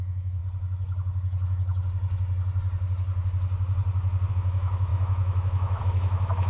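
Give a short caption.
Pakistan Railways SGMU-30 diesel locomotive hauling a passenger express through the station at speed.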